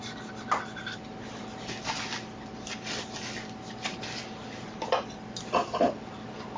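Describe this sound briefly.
Hog-bristle filbert brush scrubbing oil paint onto a smooth aluminium composite panel: dry, scratchy rubbing strokes in repeated spells.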